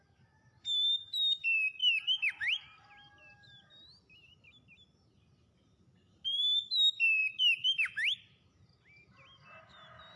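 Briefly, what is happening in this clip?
Oriental magpie-robin singing.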